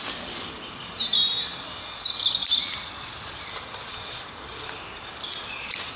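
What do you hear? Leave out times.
A knife working on a skinned rabbit on a wooden chopping stump gives a few sharp clicks.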